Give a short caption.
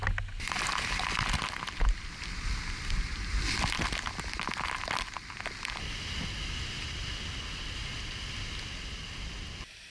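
Seawater rushing and breaking over the deck of a Volvo Ocean 65 racing yacht driving through heavy seas.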